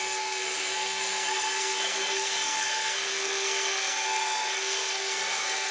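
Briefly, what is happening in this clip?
Festool Shinex rotary polisher running steadily at constant speed with a foam pad on car paint: a continuous motor hum over a soft hiss, during the first polishing pass with a polishing compound to take holograms out of soft black lacquer.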